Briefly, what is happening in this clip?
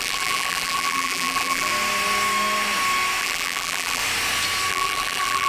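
Electric angle grinder with an abrasive disc running with a steady high whine, grinding down the horn of a cow's hoof claw to level the sole.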